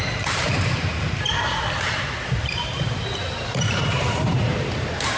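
Badminton doubles rally: rackets smack the shuttlecock every second or two, with shoe squeaks on the court floor between the hits.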